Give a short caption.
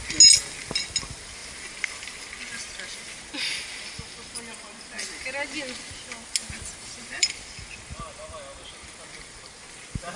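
Metal climbing hardware, carabiners and a descent device, clinking and clicking as it is handled and clipped onto a harness.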